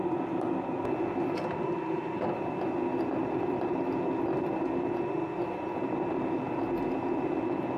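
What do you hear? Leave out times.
Drill press running and drilling into a steel block clamped in a machine vise.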